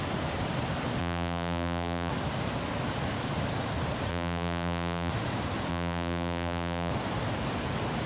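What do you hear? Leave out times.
Steady rushing water, an even unbroken noise.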